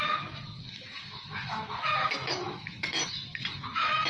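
A series of short animal calls, with a few sharp clicks or knocks in the second half.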